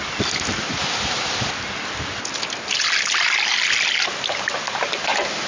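Water poured from above onto cut eel pieces in a steel plate to wash them, splashing for about a second and a half, then a run of short sharp splashes and drips as wet hands work over the plate.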